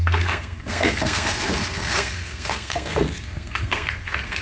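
Pink bubble wrap crinkling and cardboard packaging being handled, with scattered short rustles and a few light knocks.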